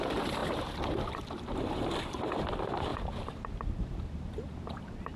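Irregular knocks, taps and rustles from a kayak angler handling a just-caught small bass and his gear in the boat. The loudest is a cluster of sharp knocks about two seconds in, and it goes quieter near the end.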